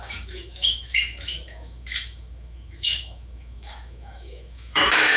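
Light clinks and taps of a spoon against a small glass bowl and a stainless steel pan as minced garlic is scraped into the oil, followed by a louder half-second noise near the end.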